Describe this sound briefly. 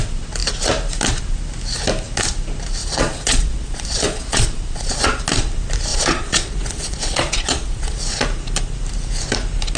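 Tarot cards being handled and shuffled.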